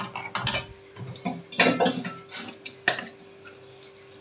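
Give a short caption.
A steel spoon knocking and scraping against a metal kadai as a thick masala is stirred.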